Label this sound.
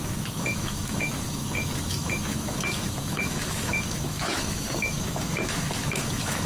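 CPR metronome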